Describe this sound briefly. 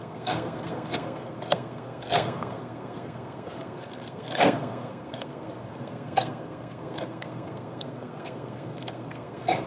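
A dog chewing a rawhide strip: irregular gnawing clicks and wet crunches, with several louder crunches.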